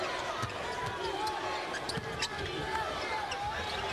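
Game sound from a college basketball game on a hardwood court: a basketball bouncing in a series of separate knocks, shoes squeaking briefly a few times, over the steady noise of an arena crowd.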